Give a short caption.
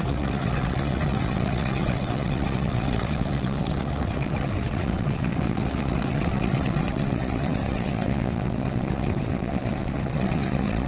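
North American B-25 Mitchell's two Wright R-2600 radial piston engines idling steadily after start-up, a loud, low, unbroken engine sound.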